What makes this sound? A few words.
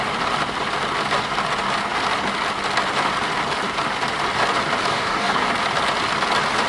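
rain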